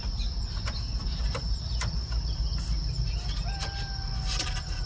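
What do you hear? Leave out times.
Thin bamboo strips clicking and knocking now and then as they are woven into a bamboo lattice wall panel, over steady outdoor background noise with a constant high-pitched drone and a few faint bird calls.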